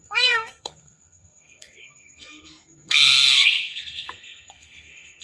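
Indian ringneck parrots calling: two short pitched calls about half a second apart at the start, then a loud, harsh screech about three seconds in that trails off.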